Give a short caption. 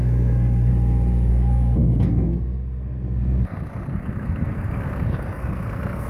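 Diesel engine of a skid-steer loader running steadily while its bucket tips.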